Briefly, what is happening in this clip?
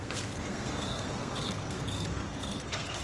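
Steel wire brush scrubbing the ring terminal of a small electrical wire, giving it a light polish so it carries current well. It comes as short scratchy strokes.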